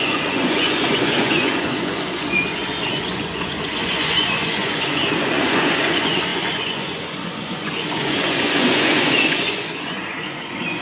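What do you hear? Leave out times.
Outdoor background noise with birds chirping now and then.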